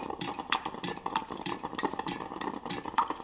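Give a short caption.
A stick or spoon stirring and clinking inside a glass coffee carafe.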